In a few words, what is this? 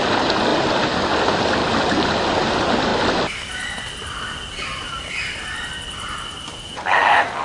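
waterbirds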